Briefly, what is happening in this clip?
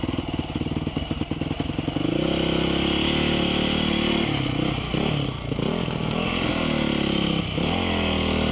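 Dirt bike engine running under way, its pitch rising and falling again and again with throttle and gear changes.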